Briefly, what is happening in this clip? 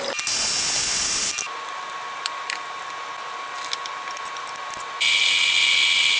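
Electric stand mixer running with a steady motor whine as it mixes bagel dough, in short takes that change abruptly.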